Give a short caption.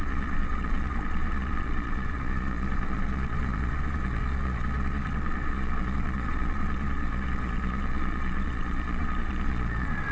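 Rally car engine idling steadily, close up.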